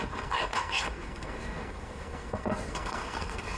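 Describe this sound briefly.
Hands handling a cardboard box of paper shred and a leather sheath: irregular rustling and rubbing.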